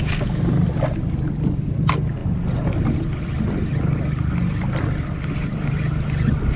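Steady low rumble of wind and water around a small open fishing skiff at sea. Just after the start comes a brief swish as a spinning rod is cast, and a sharp click follows about two seconds in.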